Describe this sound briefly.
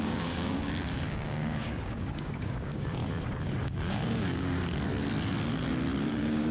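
KTM dirt bike engine accelerating hard off a motocross start, its pitch repeatedly climbing and dropping as it revs and shifts up, with the other dirt bikes of the pack running close by.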